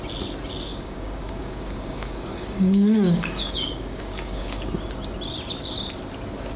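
A woman eating stretchy cheese-and-potato aligot with chicken, mostly quiet chewing, with one short murmur of her voice about two and a half seconds in that rises then falls in pitch.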